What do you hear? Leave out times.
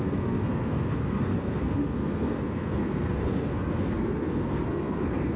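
Freight train cars rolling past: a steady rumble of steel wheels on rail, with scattered clicks as the wheels cross rail joints.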